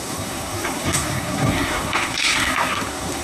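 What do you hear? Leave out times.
Steel kitchen utensils clinking and scraping.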